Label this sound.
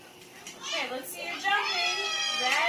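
child voice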